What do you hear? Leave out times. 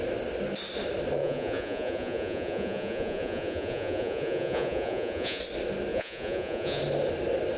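Steady background hum of the golf range, with a few sharp clicks of golf clubs striking balls.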